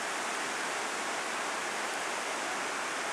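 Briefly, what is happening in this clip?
Stream water rushing steadily over rocks and down a small cascade.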